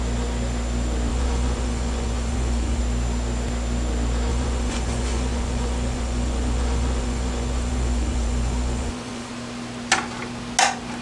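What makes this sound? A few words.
mains hum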